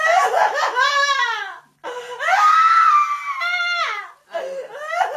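A woman crying out in a high, wailing voice in two long bouts, the second holding a high cry steady about halfway through. The crying then breaks into quieter whimpering sobs near the end, uttered in a hypnotic trance.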